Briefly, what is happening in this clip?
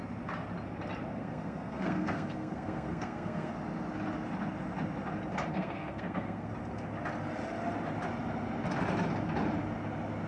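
Kato HD700VII excavator's diesel engine and a dump truck's engine running steadily under load, with a rising hydraulic whine as the boom swings and occasional clanks of the bucket.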